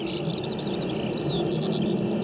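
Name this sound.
bird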